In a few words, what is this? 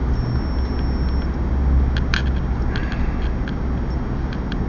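paint dishes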